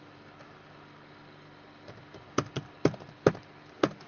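Typing on a computer keyboard: a run of irregularly spaced keystrokes begins about two seconds in, after a quiet stretch.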